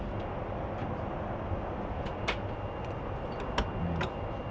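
Steady in-flight cabin noise of a Boeing 747-8 at cruise: an even rush of engine and airflow noise. A few short sharp clicks sound over it, about halfway through and twice more near three and a half seconds in.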